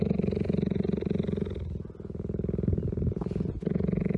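Cheetah purring, a fast, even rumbling pulse that dips briefly about two seconds in.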